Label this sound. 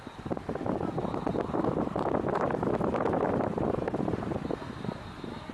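wind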